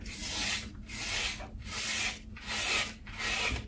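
Gillette Fusion cartridge razor scraping through shaving cream and stubble on a bald scalp: about five short, faint strokes, one roughly every three-quarters of a second.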